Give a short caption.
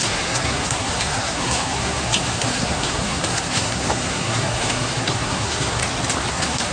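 Light snow pattering outdoors: a faint, steady hiss with many small, irregular ticks throughout.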